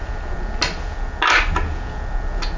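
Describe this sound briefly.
Small metal clicks and taps of a steel pin being fitted into holes in a plywood panel: a run of quick faint ticks.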